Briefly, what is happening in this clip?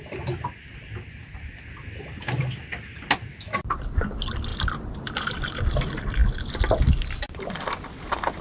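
Liquid poured from a vacuum flask into its cup, with knocks from the flask being handled.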